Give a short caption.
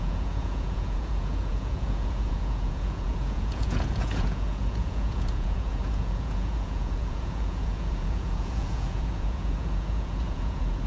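Inside a semi-truck's cab while driving on a wet highway: steady engine drone and road noise.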